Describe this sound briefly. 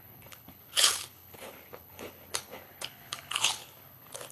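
Close-up crunching and chewing of crispy fried papad.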